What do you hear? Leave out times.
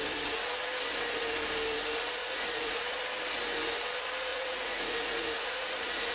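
A brush scrubbing a wet steel knife blade.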